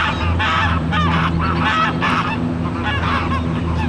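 A flock of white domestic geese honking, one call after another about every half second, thinning out in the last second. A steady low hum runs underneath.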